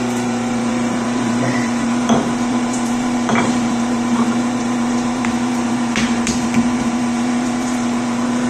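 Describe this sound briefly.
Steady electrical appliance hum.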